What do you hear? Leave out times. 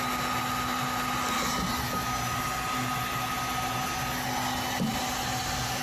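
Harbor Freight heat gun running steadily, an even fan-motor rush with a constant hum and whine, while it shrinks heat-shrink tubing over a wire.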